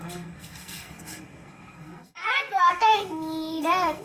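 A child's voice in the second half, drawn out into a held note near the end. The first half is quiet apart from a faint low hum.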